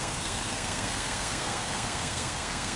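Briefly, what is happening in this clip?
Steady, even hiss of rain and wet street noise, with no distinct events standing out.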